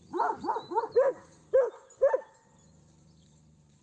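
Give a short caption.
Shepherd's guard dogs barking in quick runs of short barks with pauses between. It is uneasy alarm barking at something unseen.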